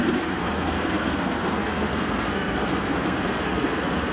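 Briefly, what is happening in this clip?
Creek water pouring over a small rocky cascade, a steady rushing.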